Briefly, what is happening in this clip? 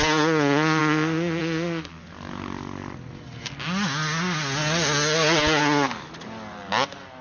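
Dirt bike engine revving hard and running through the gears, its pitch repeatedly climbing and dropping with each shift.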